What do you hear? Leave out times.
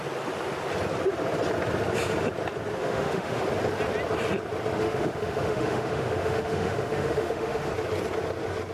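Fast white water rushing steadily around a tandem kayak as two paddlers stroke through the current, with a few short splashes from the paddle blades.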